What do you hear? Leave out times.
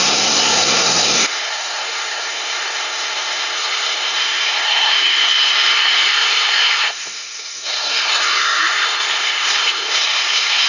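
Electric angle grinder working a wooden plank: the motor's whine changes under load as the disc sands and grinds the wood.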